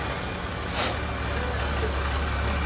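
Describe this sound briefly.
Crane truck's diesel engine running steadily.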